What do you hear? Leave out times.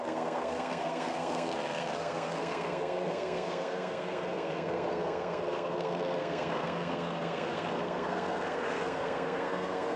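Several speedway motorcycles, single-cylinder 500 cc methanol-burning racing engines, running hard together in a race, their pitch rising and falling over and over as the riders throttle on and off.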